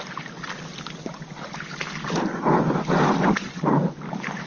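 Footsteps wading through shallow swamp water and brushing through grass: a run of irregular sloshes and swishes, loudest a little past the middle.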